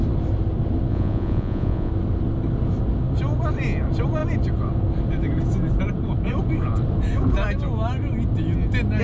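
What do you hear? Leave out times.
Steady low drone of engine and tyre noise inside the cabin of a Fiat 500 1.2 cruising on an expressway, with a constant hum running under it.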